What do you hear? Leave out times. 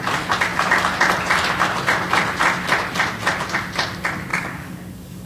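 Audience applauding.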